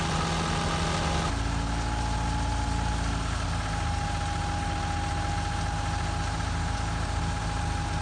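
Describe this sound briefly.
Ford 4610 tractor's three-cylinder diesel engine running steadily under load, driving a wheat thresher through its PTO shaft, with a steady high whine from the running machinery over the engine.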